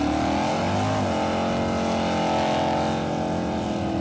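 Dodge Charger drag car doing a burnout: the engine revs climb quickly at the start and are then held high and steady while the rear tyres spin.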